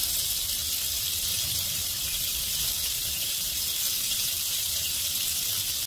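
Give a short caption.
Butter sizzling as it melts in a hot grill pan.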